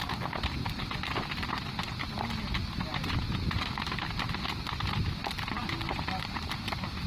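Large bonfire crackling, with many irregular sharp pops and snaps over a low rumble.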